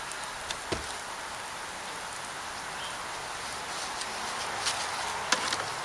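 Rag rubbing over a small plexiglass panel as it is wiped clean, a soft steady scrubbing with one knock about a second in and a few light clicks near the end.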